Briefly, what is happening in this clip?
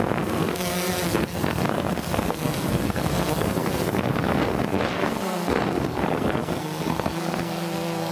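DJI quadcopter's electric motors and propellers buzzing steadily in flight, with wind noise on the microphone.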